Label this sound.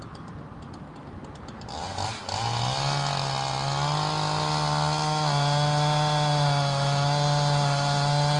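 chainsaw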